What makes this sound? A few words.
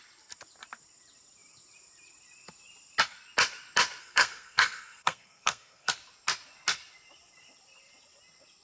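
hammer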